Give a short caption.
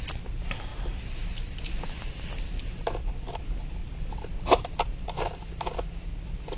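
Irregular small clicks, taps and rustles of a scan-tool cable's plug being handled and fitted into the plastic scanner's connector port, over a low steady hum.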